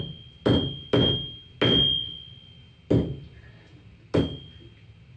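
Hand hammer striking a hot stacked Damascus billet on an anvil: about seven uneven blows, most leaving a high, steady ring. The smith is hammering the layers flat together before forge welding.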